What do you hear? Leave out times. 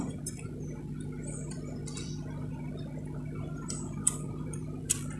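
Small sharp clicks and ticks of hard plastic parts on a toy RC off-road car's chassis being handled and pressed.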